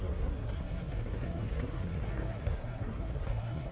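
Steady rumble of a moving vehicle, with wind buffeting the microphone.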